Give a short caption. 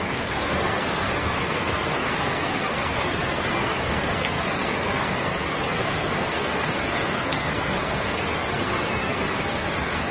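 Heavy rain pouring steadily.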